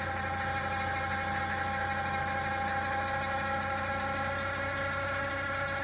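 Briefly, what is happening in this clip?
Massey Ferguson 9500 tractor running steadily under load to power a hydraulic pile-boring auger as it drills into soil, with a steady high whine from the hydraulic drive that shifts slightly in pitch a few times.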